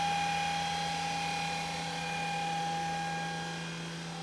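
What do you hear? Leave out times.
The 6,000 RPM 50-taper spindle of a Mazak VTC-200/50 vertical machining center running up to speed with a steady whine.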